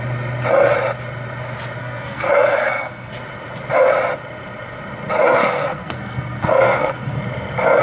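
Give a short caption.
Sound-fitted O gauge model of a GWR 57XX 0-6-0 pannier tank, its DCC sound decoder playing steam locomotive sounds.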